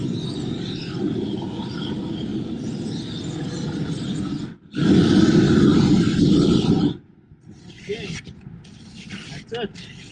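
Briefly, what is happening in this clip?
Propane roofing torch running in four blasts.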